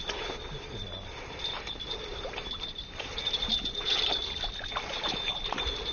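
Hooked carp splashing faintly at the surface close to the bank as it is played in on the line, over a steady high-pitched whine. A sharp click about five and a half seconds in.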